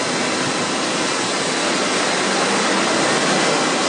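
Steady outdoor background noise: an even, featureless hiss with no distinct events, the mixed air and traffic ambience of a city street.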